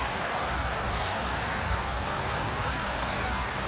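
Steady street traffic noise: a continuous hiss of passing vehicles.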